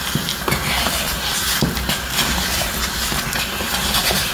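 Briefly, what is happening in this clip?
Wooden cooking stick stirring and pressing stiff ugali (maize-flour dough) in an aluminium pot, with irregular knocks and scrapes of the stick against the pot over a low steady hum.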